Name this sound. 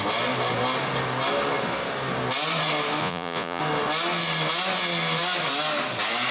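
car engine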